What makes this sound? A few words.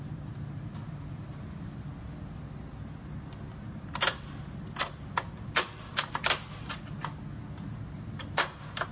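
LED display module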